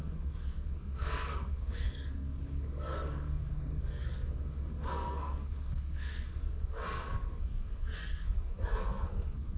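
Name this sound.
breathing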